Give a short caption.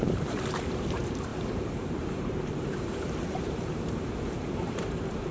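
Steady rush of water pouring through a dam spillway, with wind rumbling on the microphone.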